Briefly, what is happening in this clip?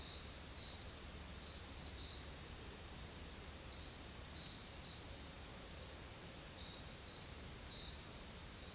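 Night insect chorus.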